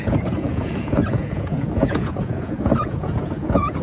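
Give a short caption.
Pedal boat under way: its paddle wheel churning water as it is pedalled, with wind on the microphone.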